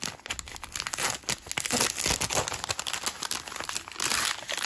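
Clear plastic packaging sleeve crinkling and rustling as it is handled and opened, a rapid irregular crackle that is loudest about two seconds in.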